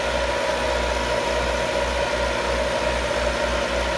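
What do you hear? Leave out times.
Massey Ferguson 375 and 385 four-cylinder diesel tractor engines running steadily under load while driving a 60-blade rotavator, with a pulsing low rumble.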